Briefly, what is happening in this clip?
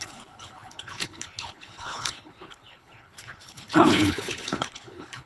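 People crunching and chewing crisp snacks, Lay's potato chips among them, in many short, irregular crunches.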